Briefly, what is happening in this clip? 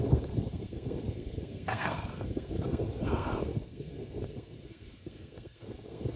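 Footsteps scuffing and crunching on dry soil and crop stubble, with small knocks and rustles.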